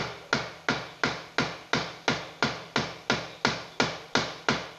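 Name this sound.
metal tapping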